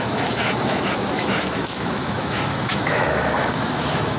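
Dogs chewing and tugging at a raw beef tongue, with a few sharp clicks of teeth on the meat.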